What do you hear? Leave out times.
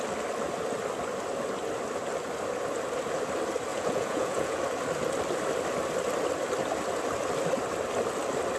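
River stream flowing and trickling in a steady, unbroken rush of water.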